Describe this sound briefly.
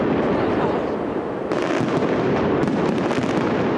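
Aerial firework shells bursting in a dense, continuous barrage, a steady wall of densely packed bangs and crackle with no pauses.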